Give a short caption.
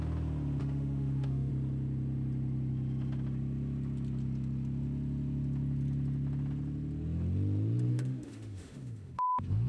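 Toyota Tacoma's engine working under load as the truck crawls up a sandy hill climb.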